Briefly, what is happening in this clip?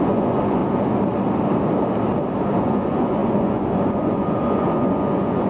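Electric train running at speed, heard from inside the passenger car: a steady rumble of wheels and running gear.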